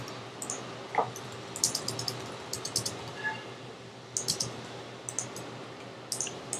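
Typing on a computer keyboard: several short bursts of quick keystrokes with pauses between them, over a faint steady hum.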